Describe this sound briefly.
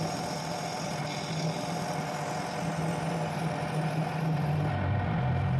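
Homemade wood lathe running.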